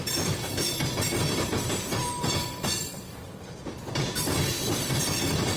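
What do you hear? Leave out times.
Loaded crude oil tank cars rolling slowly over a railroad diamond crossing.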